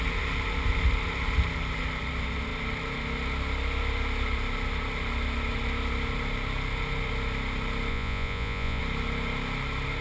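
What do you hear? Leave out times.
A 2001 Subaru Impreza 2.5RS's flat-four engine driven hard over a muddy dirt rallycross course, heard from a camera on the car's outside. It is a loud, rough rumble with many short knocks.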